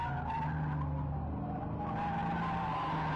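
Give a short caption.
Fox-body Ford Mustang driven hard through an autocross course, its engine pulling under load while the tires squeal through the turns.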